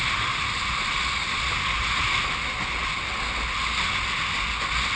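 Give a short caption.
Steady rush of wind and water as a windsurf board sails along, with wind buffeting the microphone as a low rumble.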